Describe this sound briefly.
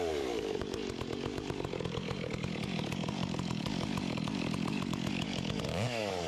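Two-stroke Stihl chainsaw cutting a notch into an oak trunk.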